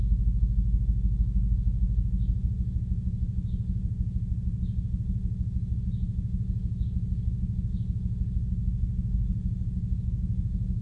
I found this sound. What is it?
BG SaSc Low Bass Pulse Construction Work 01 Jackhammer Distant
Low Bass Pulse Construction Work 01 Jackhammer Distant
Low, Construction, Bass, 01, Work, Jackhammer, Pulse, Distant